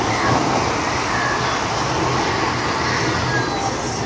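Steady outdoor street and traffic noise with a low, even hum, heard through an open window.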